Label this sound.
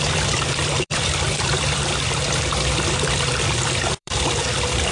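background noise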